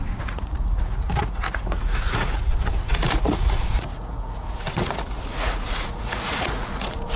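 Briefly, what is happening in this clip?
Cardboard boxes rustling and scraping as they are handled and set down on sandy ground, with scattered footsteps.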